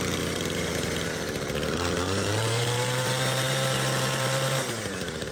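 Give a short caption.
Homelite 25cc two-stroke string trimmer engine running on test.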